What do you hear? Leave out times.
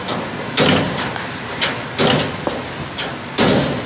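A cat batting at a window screen with its front paws, the mesh rattling in its frame at each strike.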